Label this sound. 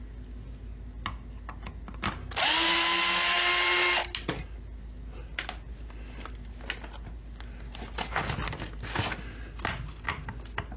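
drill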